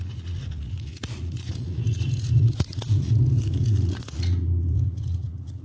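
Crisp fried sabudana (sago) papad being broken apart by hand, crackling, with a few sharp snaps as the brittle pieces crack. A low hum runs underneath.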